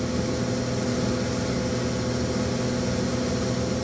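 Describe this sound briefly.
Light aircraft's engine and propeller droning steadily in flight, heard from inside the cabin. The pitch holds even throughout.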